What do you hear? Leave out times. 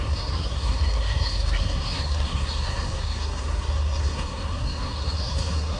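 Songbirds calling with a string of short, sharp high chirps.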